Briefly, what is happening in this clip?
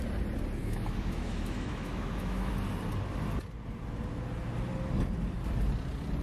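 Motor traffic.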